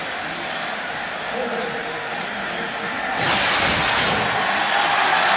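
Steady stadium crowd hubbub. About three seconds in, a broadcast whoosh sweeps through as the ESPN replay wipe graphic crosses the screen. After it the crowd is louder.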